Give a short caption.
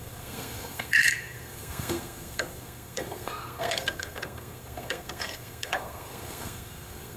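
Small flat-blade screwdriver picking at the steel E-ring on a washer's transmission pulley shaft: scattered light metal clicks and scrapes.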